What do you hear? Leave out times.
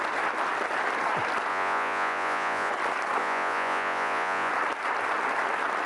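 Audience applauding: a dense, steady round of clapping that keeps going without a break.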